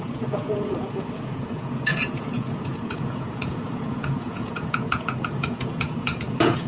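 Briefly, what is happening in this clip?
Wooden chopsticks stirring egg in a non-stick frying pan.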